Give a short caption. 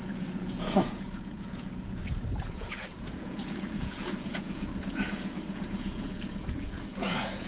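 Outboard motor idling with a steady hum, over wind buffeting the microphone. Scattered knocks and rustles come through as fishing gear is handled on the aluminium boat's deck.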